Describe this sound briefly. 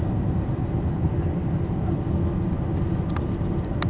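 Steady low roar of a Boeing 747-400's engines and airflow heard inside the passenger cabin during the climb after takeoff.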